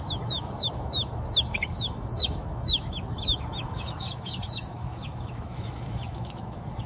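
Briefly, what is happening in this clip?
Young chicks, about three to four weeks old, peeping: many short, high, falling peeps.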